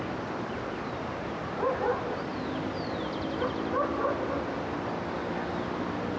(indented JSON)
{
  "title": "Cra., Bogotá, Colombia - San Jose de Bavaria",
  "date": "2021-05-12 12:27:00",
  "description": "Mountain between \"Cerro la Conejera\" and \"San José de Bavaria\" to the northwest of Bogotá. Environment close to the city, wind, birds, barking dogs, motorcycles, buses and cars traveling on the road in the distance.",
  "latitude": "4.77",
  "longitude": "-74.07",
  "altitude": "2594",
  "timezone": "America/Bogota"
}